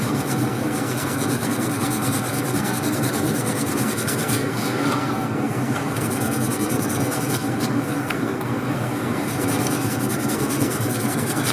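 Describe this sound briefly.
Steady, continuous scratchy rubbing: a small air compressor pump part being scrubbed clean by hand with an abrasive pad to remove built-up gunk.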